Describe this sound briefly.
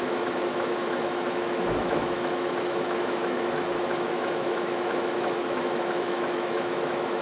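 Laser welding system with its XY motion table running: a steady hum with a constant low tone over an even hiss, and no distinct weld pulses.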